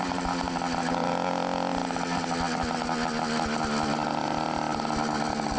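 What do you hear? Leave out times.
YD100 two-stroke bicycle engine kit running with its muffler cap removed: ridiculously loud, its pitch climbing and falling as the throttle is opened and shut.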